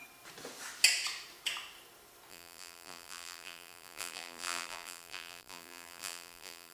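Hands working plastic intake piping and hoses into place in a car's engine bay, with the engine off: scattered clicks, knocks and brief rubbing scrapes, the loudest a sharp scrape about half a second in.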